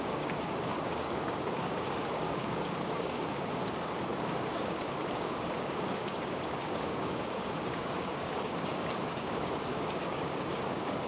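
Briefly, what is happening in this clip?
Steady rain, a dense even hiss of drops splashing without letup.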